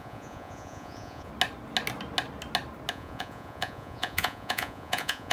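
Metal spoon clinking against the inside of a glass cup while stirring a drink: a run of light, quick clinks, about three or four a second, starting about one and a half seconds in.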